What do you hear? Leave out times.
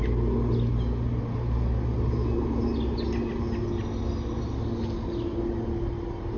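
Low, steady rumble of an aircraft passing high overhead.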